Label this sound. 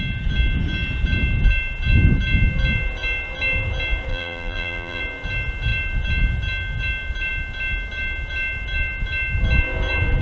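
crossing bell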